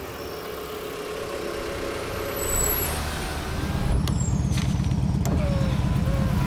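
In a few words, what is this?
car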